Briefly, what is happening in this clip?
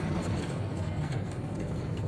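Steady low road and engine rumble of a moving vehicle, heard from inside it.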